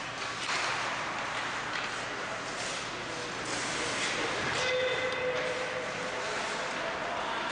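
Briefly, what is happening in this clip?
Indoor ice hockey play: skate blades scraping and carving on the ice with stick and puck knocks, over a steady low rink hum, with a few sharper swells of scraping.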